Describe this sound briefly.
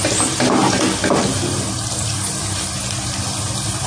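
Taro pieces frying in oil in a karahi, a steady sizzle.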